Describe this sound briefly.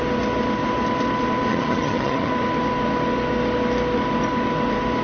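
A steady mechanical hum, like a small motor running.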